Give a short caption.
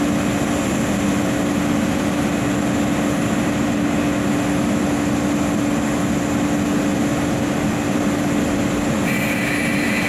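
JNR 381 series express train standing at the platform, its onboard equipment giving a steady electrical hum.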